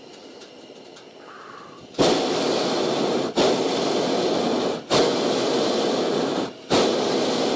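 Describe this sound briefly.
Hot-air balloon's propane burner firing.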